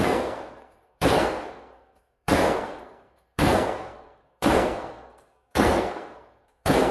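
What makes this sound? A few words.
pistol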